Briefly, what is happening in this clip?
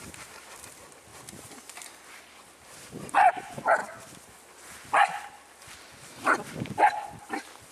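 Dog barking.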